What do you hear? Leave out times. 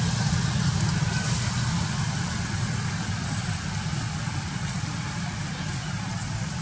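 A steady low rumble.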